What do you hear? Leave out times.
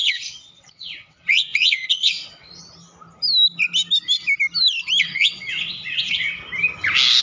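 Oriental magpie-robin singing: a rapid, varied run of loud whistles and chirps in phrases, broken by a few short pauses.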